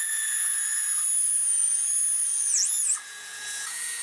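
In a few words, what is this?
bandsaw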